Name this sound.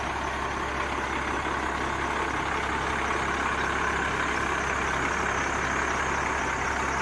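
diesel truck engine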